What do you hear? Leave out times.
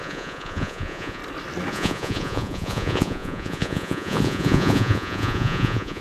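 Homemade electric dirt bike with a Zero SR motor descending a rough dirt trail under regenerative braking. Tyres and chassis rattle over the ground, with wind noise and a faint motor whine that rises and falls.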